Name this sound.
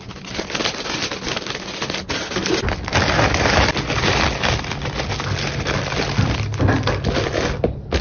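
plastic bag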